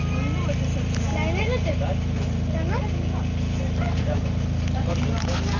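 Steady low hum of an idling safari bus engine, with scattered chatter of passengers over it.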